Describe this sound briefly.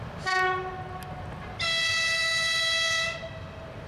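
2TE116 two-section diesel locomotive hauling a long train of tank cars past.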